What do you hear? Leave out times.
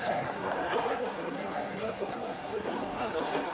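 Crowd of spectators chattering: many overlapping voices with no clear words.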